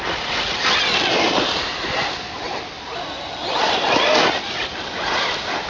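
Robitronic Mantis RC truggy with a Neu 1512/2Y brushless motor driving on tarmac: a high motor whine with tyre noise that swells and fades twice, about half a second in and again around three and a half seconds in, as the car passes.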